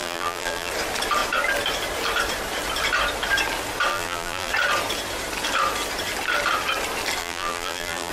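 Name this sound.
chimes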